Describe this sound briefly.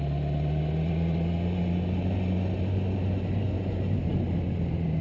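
Suzuki GSX-R600 sport bike's inline-four engine running while riding.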